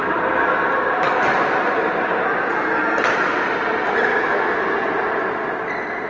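Badminton rackets striking shuttlecocks in a large sports hall: a few sharp hits, the loudest about three seconds in, over a steady hubbub of the hall.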